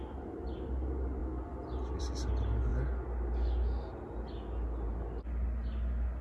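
Small birds chirping in woodland, short high chirps about once a second with a brighter flurry of calls about two seconds in, over a steady low rumble of wind on the microphone.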